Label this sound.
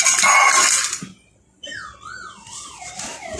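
metal bowl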